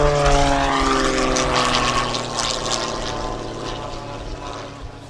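Piston-engine aerobatic propeller plane flying past, its engine-and-propeller drone sliding down in pitch as it passes. The sound then fades away over the last few seconds.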